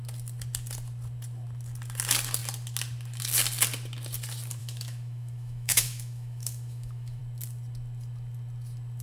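A 1994 Donruss baseball card pack's foil wrapper is torn open and crinkled by hand in a few short bursts, the sharpest about six seconds in. A steady low hum runs underneath.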